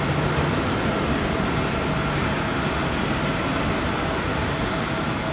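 Boeing 767-381's twin jet engines at take-off thrust as the airliner climbs away: a steady rushing noise with a faint high whine, beginning to fade near the end.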